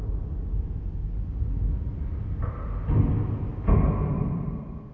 Sound effects > Other
AMBIndoor Cinematis HalloweenSpecial Vol5 Basement Movement 4 Freebie
Strange, unsettling noises echoing up from a dark, creepy basement. This is one of the three freebies from my Halloween Special | Vol.5 pack.